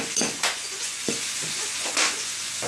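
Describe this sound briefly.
A small utensil scraping and clicking against a ceramic plate as chopped frozen herbs are pushed off into a glass jar.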